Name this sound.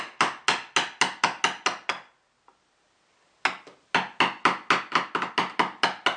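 hand tool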